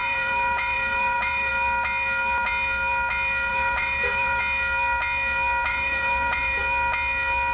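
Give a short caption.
Railway level-crossing bell ringing steadily in a fast, even rhythm while the crossing gates are down.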